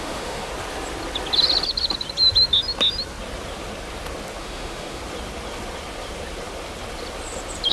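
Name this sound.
birds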